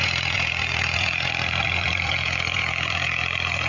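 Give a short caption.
Tractor engine running steadily as it sows a field, a constant low drone with a broad rushing noise above it.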